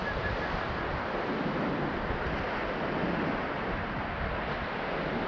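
Sea surf washing up a flat sandy beach in a steady, even wash, with wind buffeting the microphone.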